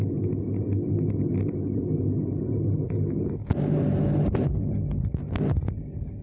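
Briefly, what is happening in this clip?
Turboprop engine of a Dash 8 Q400 airliner heard from inside the cabin: a steady low drone with the propeller turning at low taxi power.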